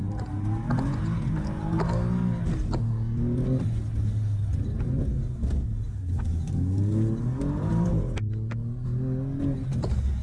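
Alfa Romeo Giulia Quadrifoglio's twin-turbo V6, heard from inside the cabin, driven hard on track: the engine note climbs and drops back several times as the car accelerates and lifts off. There are a few sharp cracks about eight and a half seconds in.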